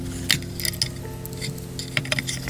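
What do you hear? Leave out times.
Hand screwdriver driving small screws into the metal back cover of an LED flood-light housing: scattered small metallic clicks and clinks.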